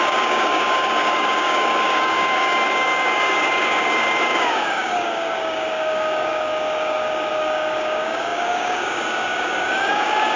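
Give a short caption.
Ultenic U12 Vesla cordless stick vacuum running, its motor whine stepping down and up in pitch as the suction power level is switched.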